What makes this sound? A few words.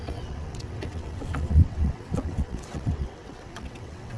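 hand tools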